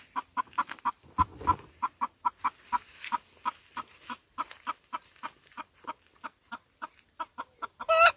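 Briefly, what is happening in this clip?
Chickens clucking.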